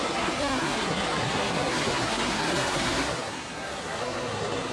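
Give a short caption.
Class IV whitewater rapid rushing over boulders close by, a loud steady wash of water noise.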